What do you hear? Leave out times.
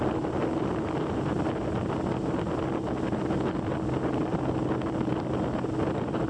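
Motorboat engine running at cruising speed with a steady drone, over the rush of water and spray along the hull and wind buffeting the microphone.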